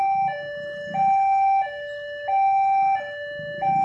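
Railway level-crossing warning alarm sounding a two-tone signal, switching between a lower and a higher tone about every two-thirds of a second, warning that a train is approaching. Motorcycle engines grow louder near the end.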